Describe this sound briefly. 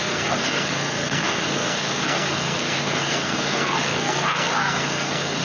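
Children's voices while playing.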